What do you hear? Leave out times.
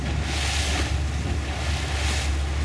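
Motorboat cruising slowly: a steady low engine hum under the splash and hiss of water along the hull, with wind gusting on the microphone.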